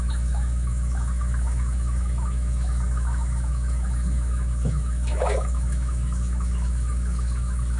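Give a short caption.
Lock picking: a few faint clicks of the pick and tension wrench working the pins of a lock, over a steady hum and hiss.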